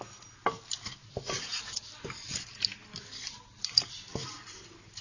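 Wooden spatula stirring raw chicken feet in their marinade in a pot: irregular wet squelches, soft clicks and short scrapes.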